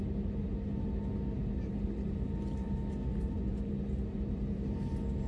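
Cabin noise of an Airbus A321neo taxiing: a steady engine hum over a low rumble, with a faint higher tone joining about half a second in.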